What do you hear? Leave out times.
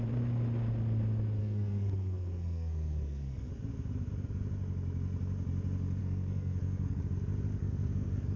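Motorcycle engine running through a ride on wet streets.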